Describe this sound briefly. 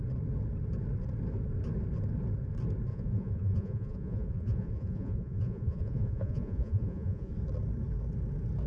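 Wind buffeting the microphone of a camera on a moving road bike: a loud, steady low rumble.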